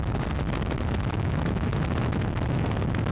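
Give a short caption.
Motorcycle riding at highway speed.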